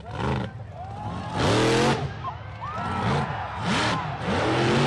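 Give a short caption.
Mega truck on tractor tyres revving hard in repeated surges, its engine pitch climbing and falling as it throws dirt on the course.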